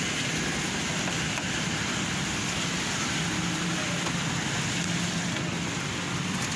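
Steady outdoor street noise: a constant rumble and hiss of road traffic.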